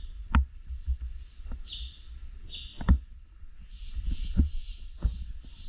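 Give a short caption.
Dull thumps of footsteps and handheld-camera handling.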